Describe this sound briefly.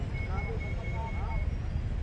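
Outdoor crowd ambience: scattered voices of onlookers over a steady low rumble.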